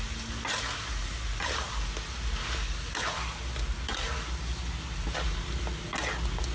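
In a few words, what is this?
stir-frying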